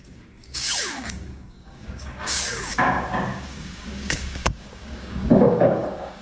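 Hands working on the armature of a Hilti TE 7C rotary hammer's motor: short scraping and rubbing noises at the commutator in a few bursts, with a falling squeak about half a second in and two sharp clicks just before the loudest rub near the end.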